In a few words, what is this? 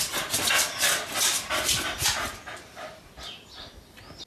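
dog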